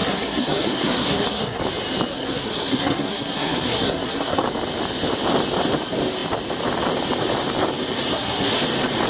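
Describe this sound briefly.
Steady running noise of two trains at speed: steel wheels rolling and clattering on the rails, heard from aboard a suburban local train while the Duronto Express coaches pass on the adjacent track.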